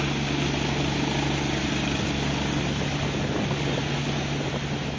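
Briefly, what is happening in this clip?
Helicopter landing on a helipad.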